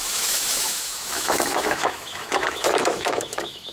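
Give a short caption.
Green bamboo stalk being chopped.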